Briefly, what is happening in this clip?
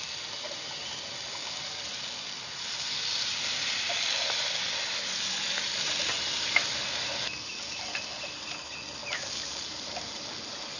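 Pork frying in hot oil in a pan.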